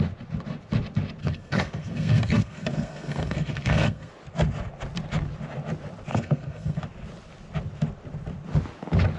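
Scattered soft knocks, scrapes and rustles of a stretchy rope being threaded and tied through the rim of a plastic pull sled, with one louder knock about halfway in.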